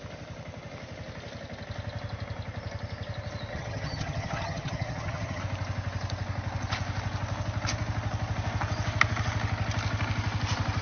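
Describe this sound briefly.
Yamaha R15's single-cylinder engine running at low speed with a steady, even pulse as the motorcycle picks its way down a rocky dirt track, getting louder as it comes closer.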